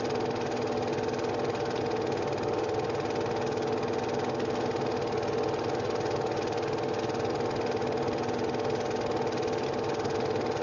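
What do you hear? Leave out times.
Steady mechanical whir of a cine film projector running, with a constant hum.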